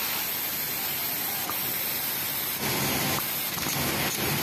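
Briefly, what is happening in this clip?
Yamato flatlock industrial sewing machine running as a T-shirt bottom hem is stitched, over a steady din of hiss.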